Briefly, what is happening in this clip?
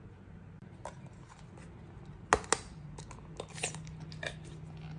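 Small metal pull-tab can of wet cat food being worked open by hand: a series of sharp metallic clicks and crackles.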